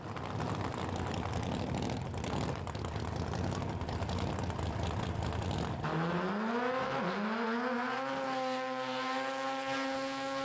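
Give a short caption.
Drag race cars doing burnouts, in edited clips. First an engine runs at high revs.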